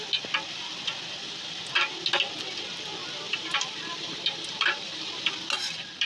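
Boondi (gram-flour batter drops) deep-frying in oil in a steel kadai with a steady sizzle. Sharp clicks come at irregular intervals as a wire skimmer stirs and knocks against the pan.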